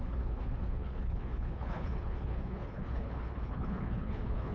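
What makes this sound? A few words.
wind noise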